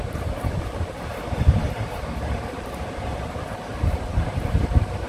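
Low, uneven rumble of air buffeting the microphone, swelling briefly about a second in.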